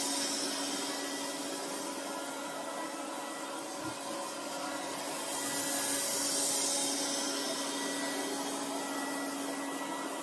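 Robot vacuum cleaner running: a steady motor hum under the hiss of its suction, the hiss swelling around the middle as it passes close. One light knock about three and a half seconds in.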